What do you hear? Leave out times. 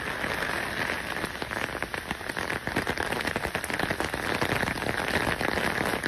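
Steady rain pattering on a surface: an even hiss packed with fine crackles.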